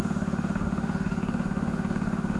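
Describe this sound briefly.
A fishing boat's engine running steadily at an even speed, with a constant low hum.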